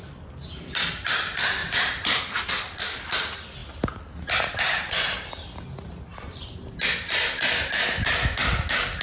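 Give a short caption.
Farrier's hammer striking a red-hot steel horseshoe on an anvil to shape it.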